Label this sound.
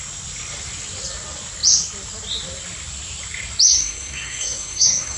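bird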